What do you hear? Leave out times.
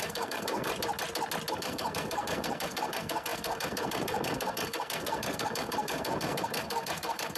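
5 hp Fairbanks-Morse Robson diesel oil engine, Type HOC, running steadily with a fast, even knocking beat.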